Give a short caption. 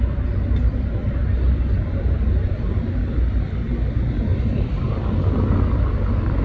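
Outdoor city street noise, mostly road traffic, with a heavy low rumble.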